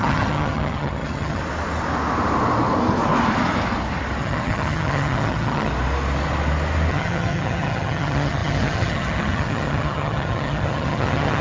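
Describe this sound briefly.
Articulated city buses and cars driving past on a wet street: engines running with a low rumble and tyres hissing on wet asphalt.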